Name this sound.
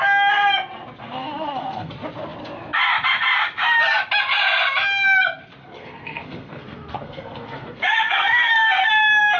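rooster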